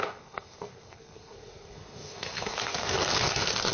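A short knock near the start, then a quiet stretch, then plastic packaging crinkling and rustling as it is handled, getting louder in the last second and a half.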